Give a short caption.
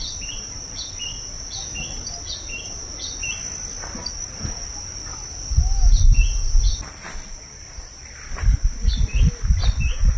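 Rural outdoor ambience: insects keep up a steady high drone while a bird gives short chirps, over and over.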